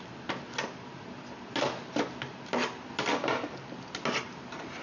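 Scattered light clicks and clinks of a utensil against cookware, irregular and about a dozen in all, as short ribs are lifted from a pressure cooker and set in an aluminum foil tray.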